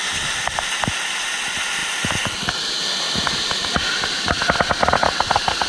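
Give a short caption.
Waterfall water rushing with a steady hiss.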